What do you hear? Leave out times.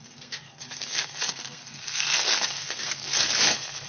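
Plastic bubble wrap crinkling and crackling as hands peel it off a small box.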